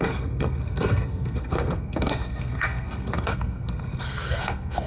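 Plastic pump assembly of a handheld pump sprayer being screwed into the tank's neck by hand: scattered plastic clicks and scraping of the threads, turning into a repeated rasping about twice a second near the end.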